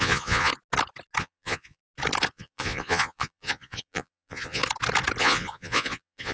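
Fast, irregular typing on a computer keyboard: runs of keystrokes broken by brief pauses.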